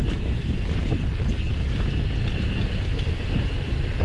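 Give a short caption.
Wind buffeting the camera microphone on a downhill mountain bike run, over a steady rumble from the bike on the trail, with a few scattered clicks and knocks.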